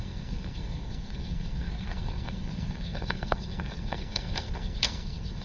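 Spinning reel being cranked close to the microphone, its gears and bail giving a quick run of small high ticks that grows busier after a couple of seconds, with one sharper click near the end. A low steady rumble runs underneath.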